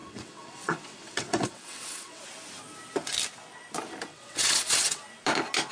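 A few light clicks of dishes set on a counter, then, from about halfway through, a quick run of sharp wooden clacks as a bamboo sushi rolling mat is moved and laid flat on the cutting board, its slats clattering.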